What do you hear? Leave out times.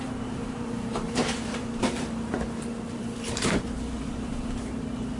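Scattered knocks and clicks of someone moving about a kitchen over a steady low hum.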